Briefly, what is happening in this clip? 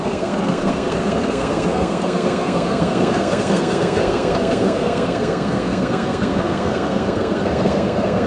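Small ride-on locomotive's engine running as it pulls a loaded ballast car.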